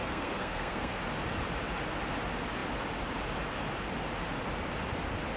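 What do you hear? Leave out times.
A passenger multiple-unit train running past on rails: quick clickety-clack of the wheels over rail joints and points, with a high squeal that comes and goes.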